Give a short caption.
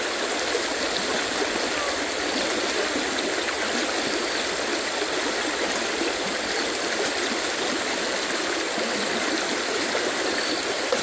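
Steady rushing of flowing water, like a stream.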